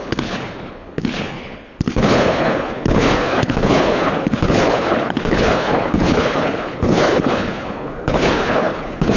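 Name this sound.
firework cake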